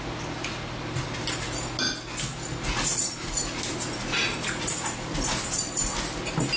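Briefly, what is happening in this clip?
Eating at a table: forks and a spoon clicking and scraping on plates and bowls, with close mouth sounds of chewing, as irregular sharp clicks over a steady low hum.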